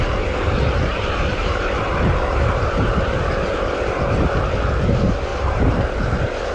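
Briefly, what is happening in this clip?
Wind rushing over the microphone on a moving bike, with the steady hum of a passing engine.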